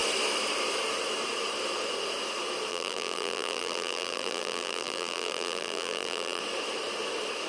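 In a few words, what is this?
blender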